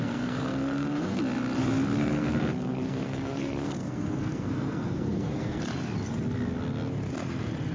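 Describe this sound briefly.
Several supermoto motorcycles racing, their engines revving up and down through the gears, several pitches overlapping at once.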